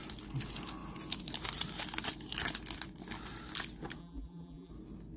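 Metallic foil wrapper of a trading-card pack crinkling and tearing as it is opened by hand, a dense crackle that dies down after about four seconds.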